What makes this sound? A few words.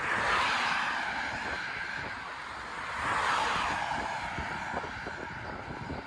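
car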